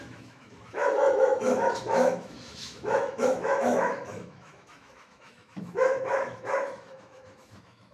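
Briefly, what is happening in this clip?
Shelter dogs barking in rapid bouts of many barks, with short pauses between bouts.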